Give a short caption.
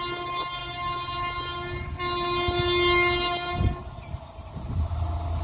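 Horn of an approaching Indian Railways electric locomotive: four long single-note blasts, each louder than the last.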